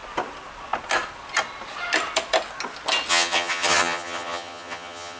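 A run of irregular sharp clicks and light metallic knocks, a dozen or so over about three and a half seconds, as a scooter fitted with a side-wheel trike-kit frame is handled and rocked at the handlebars.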